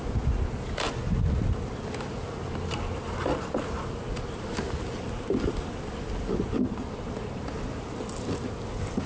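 Honeybees buzzing steadily around an opened hive while the wooden hive cover is set back on and worked into place. Several short wooden knocks come through, the sharpest about six and a half seconds in.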